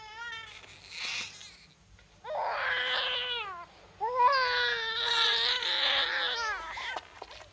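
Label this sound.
baby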